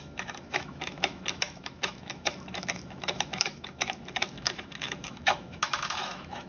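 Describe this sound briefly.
Screwdriver backing metal screws out of a plastic radio hood: rapid, dense clicking with a few louder spells.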